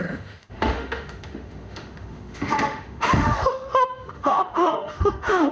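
An electric foil shaver buzzing steadily, cut off sharply about half a second in. It is followed by scattered knocks and pitched sounds that rise and fall.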